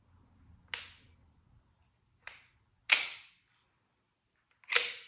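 Four sharp mechanical clacks of an unloaded .45 calibre PCP air rifle being handled and its action worked, the third and fourth the loudest.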